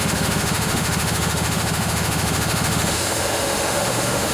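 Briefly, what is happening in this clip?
Briggs & Stratton Intek OHV twin-cylinder riding-mower engine running steadily at idle.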